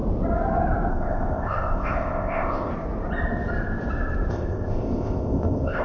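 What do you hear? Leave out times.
A pack of deer hounds baying in the distance, several dogs crying at once in drawn-out calls, the sound of hounds running a deer's trail.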